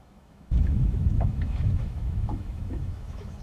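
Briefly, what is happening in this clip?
Light clicks and knocks of fishing gear being handled in an aluminium boat.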